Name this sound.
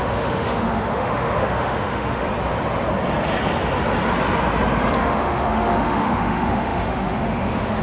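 road traffic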